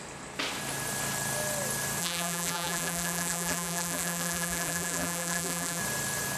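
Fire engine's engine running steadily at the fire ground, with a thin, steady high whine above the engine note. It starts abruptly a little under half a second in.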